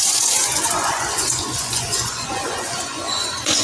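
Hot tempering oil (tadka) with cumin, curry leaves and red chillies sizzling as it is poured onto radish chutney, loud at first and fading to a faint hiss. A single short knock near the end.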